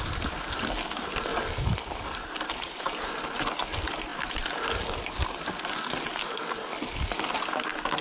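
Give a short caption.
Bicycle ridden over a rough trail: irregular clicks and rattles from the bike and its tyres on dirt and stones, with uneven low rumbles of wind on the microphone.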